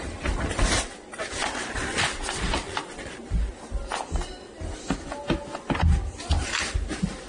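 Irregular small clicks and knocks of a hand pressing and handling the plastic seat-tilt button and joint on a Bugaboo Cameleon 3 stroller frame, the loudest knocks about five and a half and six and a half seconds in.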